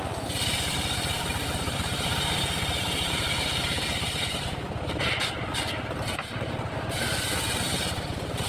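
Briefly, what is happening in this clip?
Homemade engine-driven circular sawmill running while its blade rips a coconut-palm log lengthwise. A steady machine noise throughout, with a pitched note that swoops up and down a few times.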